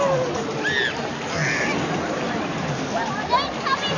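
Wave-pool water sloshing and splashing around a camera held at the surface, a steady wash of water noise, with children's voices calling out over it.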